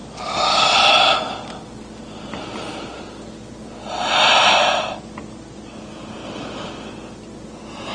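A woman's deep, audible breathing during a yoga flow: three long, airy breaths a few seconds apart, with fainter breaths between them.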